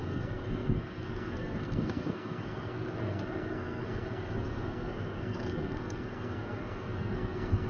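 Steady hum of shipboard machinery, several held tones under a rushing noise, with wind on the microphone.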